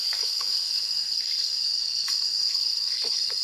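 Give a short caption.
A steady, high-pitched chorus of night insects chirring without a break.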